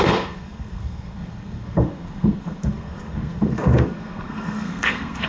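A sharp knock just under half a second in, followed by several fainter knocks and clunks spread over the next few seconds.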